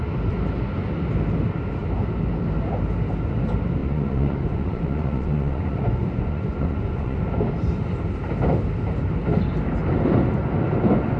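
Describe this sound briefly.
Kintetsu 22000 series express train running at speed, heard from inside the passenger car: a steady rumble of wheels and motors.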